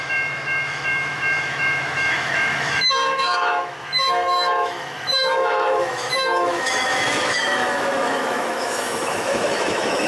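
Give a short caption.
Grade-crossing bell ringing steadily.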